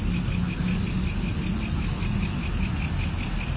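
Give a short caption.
Crickets or other night insects chirping in a steady, rapid pulsing chorus, over a low rumble of wind or handling noise on the microphone.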